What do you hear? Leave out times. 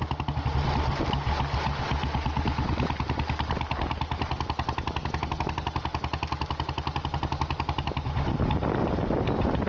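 Royal Enfield single-cylinder motorcycle engine running under way, its exhaust beat a steady, rapid even pulse over road and wind noise.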